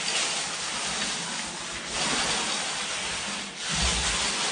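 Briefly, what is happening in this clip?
Panda fixateur paint roller rolling primer onto a skim-coated plaster wall.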